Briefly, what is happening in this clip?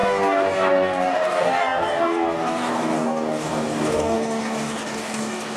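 A Beechcraft 18's twin radial engines and propellers droning through a pass. The pitch of the drone falls steadily as the plane goes by.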